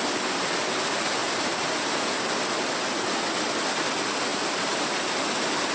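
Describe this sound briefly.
Waterfall rushing steadily: an even, unbroken hiss of falling water with little low rumble.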